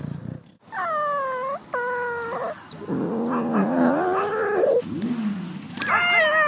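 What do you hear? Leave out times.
Domestic cat sounds.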